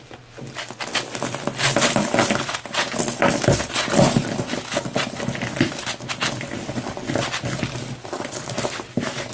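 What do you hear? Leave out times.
A hand crushing and crumbling a dried slab of pressed cleaning powders (baking soda, lemon Comet, chalk), with soft irregular crunches and a powdery hiss.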